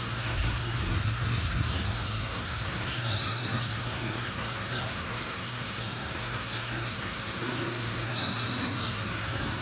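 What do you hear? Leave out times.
Steady high-pitched insect chorus.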